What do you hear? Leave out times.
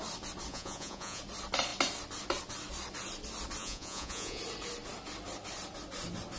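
A folded scrap of paper rubbed back and forth over graphite pencil shading on drawing paper to blend it: a faint, continuous scratchy rubbing of many quick short strokes.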